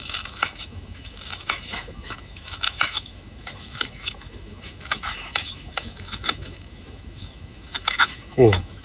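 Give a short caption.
Metal spoon clinking and scraping against a small ceramic bowl as chili salt is mashed in it.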